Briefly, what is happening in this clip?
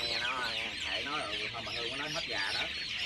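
A flock of 24-day-old chicks peeping: many short, high, falling calls overlapping in a dense, unbroken chorus.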